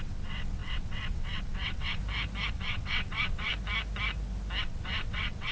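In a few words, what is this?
peregrine falcon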